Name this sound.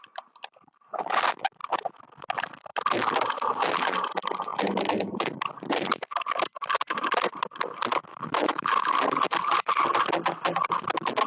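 hail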